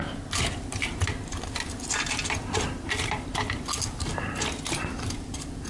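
Light, irregular clicks and taps of a metal fork turning chicken wings in an air fryer basket, the tines knocking against the basket's grate.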